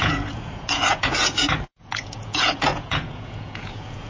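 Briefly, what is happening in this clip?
A metal spoon stirring tomato paste into a pot of beef stew, with repeated clinks and scrapes against the pot over the faint bubbling of the simmering stew.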